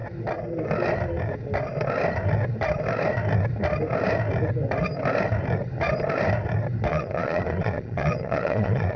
bonifazius, bürknerstr. - coffee mill 1
20.02.2009 17:00 alte manuelle kaffeemühle / old hand-driven
coffee mill